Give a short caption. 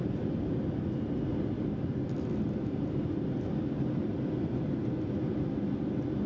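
Steady cabin noise inside a Boeing 737-500 in flight: the low rumble of its CFM56-3 turbofan engines and airflow over the fuselage, with a faint steady hum.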